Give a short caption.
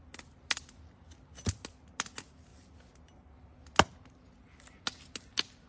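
Yellow-handled axe chopping firewood on a log block: a series of sharp, separate chops, four heavy ones with lighter knocks between.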